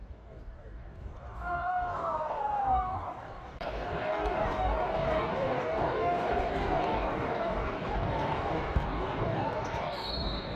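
Arena crowd chatter during a college basketball game, with a basketball bouncing on the court; a voice slides down in pitch about one and a half seconds in, and a referee's whistle blows briefly near the end.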